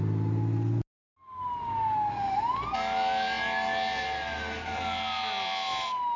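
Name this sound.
siren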